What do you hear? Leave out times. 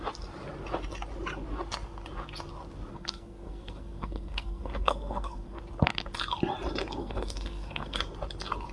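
Biting and chewing soft, fluffy shaved ice ("cotton ice"): a dense run of small, soft crunches.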